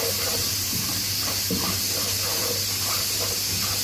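Onion and tomato masala with spices sizzling steadily in hot oil in a pot, while a wooden spoon stirs it with soft scrapes and a light knock about one and a half seconds in.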